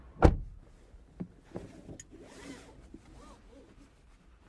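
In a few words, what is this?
car door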